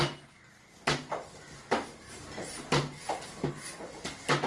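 Heavy knife blows chopping on a wooden cutting board: about eight sharp knocks with a dull thud, irregularly spaced at roughly one or two a second.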